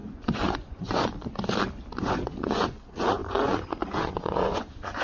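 Footsteps crunching through dry, deep snow at a steady walk, about two steps a second.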